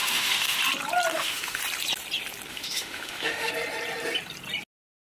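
Raw chicken pieces sizzling in hot oil in a pan. The sizzle is loudest at first and eases off over the next few seconds, then cuts off abruptly near the end.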